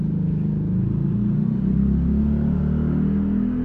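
A motor scooter passing close by, its engine note rising slightly in pitch and strongest around two to three seconds in.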